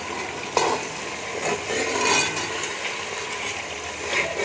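A steel spoon stirring and scraping chicken masala that is frying in oil in a metal pot, with a soft sizzle; the masala is almost fully fried, with the oil separated onto the surface. A knock of the spoon against the pot about a second in.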